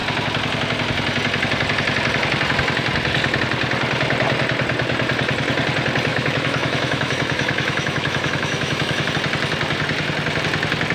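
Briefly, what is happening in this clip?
Small engine of a Quick Capung Metal two-wheel hand tractor running steadily under load as it drags a harrow through wet paddy mud, with rapid, even firing pulses.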